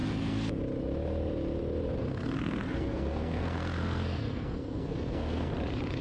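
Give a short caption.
Off-road vehicle engines running hard on a ride, revving up and down with quick rises and falls in pitch.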